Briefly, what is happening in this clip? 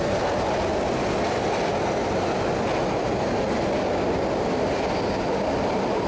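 PATCO rapid transit train, in its original-build cars, pulling out of an underground station: a loud, steady rumble of wheels and motors.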